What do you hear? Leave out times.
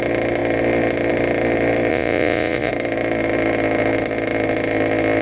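Kawasaki KX100's two-stroke single-cylinder engine running steadily under way on a dirt bike, heard from the rider's helmet, its note wavering a little.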